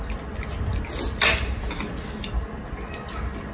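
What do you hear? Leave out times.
Eating by hand: fingers squishing and mixing food on plastic plates.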